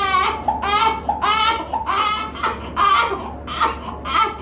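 Newborn baby crying: a longer wail trailing off at the start, then a string of short cries, each under a second long.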